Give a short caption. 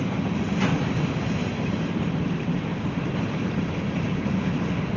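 Freight cars of a Norfolk Southern mixed freight train rolling past: a steady, loud rumble of wheels on rail.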